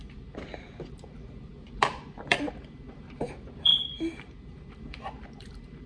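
A few sharp clinks of cutlery against a dish, one of them ringing briefly about three and a half seconds in, with small scattered knocks between.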